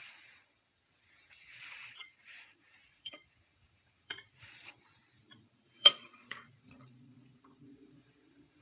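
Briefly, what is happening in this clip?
Slotted metal spoon clinking and scraping against a ceramic plate while mixing diced boiled vegetables: irregular sharp clinks with short scrapes in between.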